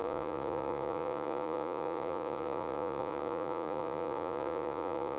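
Metal lathe running steadily with a constant whine, while abrasive cloth rubs against the brass hammer handle spinning in its chuck, polishing it.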